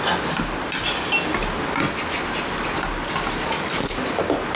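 Metal utensils clinking and knocking against a stainless steel bowl as cold noodles are tossed and mixed. There are a handful of irregular sharp clinks over steady room noise.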